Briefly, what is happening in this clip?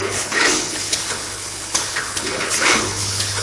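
Packaging-line machinery running: a linear weigher, can filler and can seaming machine clicking and clattering with frequent sharp knocks of plastic cans and mechanisms.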